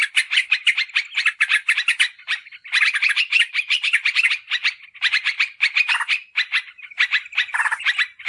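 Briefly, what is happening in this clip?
Yellow-vented bulbul (trucukan) singing: a fast, dense run of chattering notes that hardly pauses.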